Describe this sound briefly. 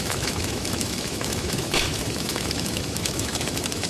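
Fire crackling.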